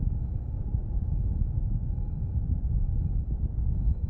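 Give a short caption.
Wind buffeting the microphone of a camera on a hang glider in flight: a loud, steady rumble. Through it, a variometer gives faint short beeps, repeated quickly and shifting in pitch, its signal that the glider is climbing in lift.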